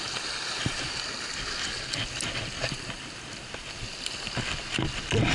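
Wind buffeting the microphone over the wash of small surf, then a cluster of loud knocks and rustles about four and a half seconds in.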